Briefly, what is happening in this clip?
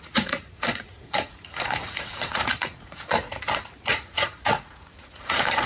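Plastic courier mailer bag being cut open along its top with a small hand tool: a string of sharp, irregular snips and clicks with crinkling plastic in between.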